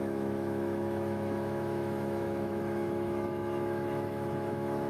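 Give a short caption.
A fishing boat's engine idling.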